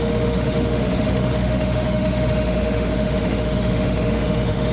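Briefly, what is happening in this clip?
Embraer 175's twin GE CF34-8E turbofan engines running at taxi power, heard inside the cabin: a steady engine drone with two held tones over a low rumble.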